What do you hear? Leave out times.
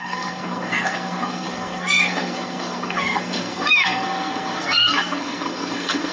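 Young Ragdoll kittens mewing.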